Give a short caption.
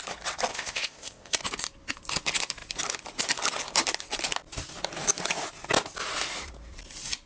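Clear plastic zip-lock bags of small pet treats crinkling and rustling as they are handled and packed close to the microphone, with a few short pauses between bouts of handling.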